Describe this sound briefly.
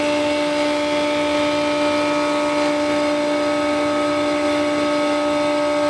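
Felder Hammer K3 sliding table saw running with a dado cutter as a plywood panel is fed through to cut a dado: a steady hum at a constant pitch with a light cutting hiss over it.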